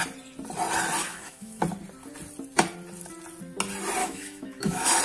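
Steel spoon stirring and scraping thick oats upma around a non-stick frying pan. There are about four sharp clinks as the spoon knocks the pan, between longer scraping swishes.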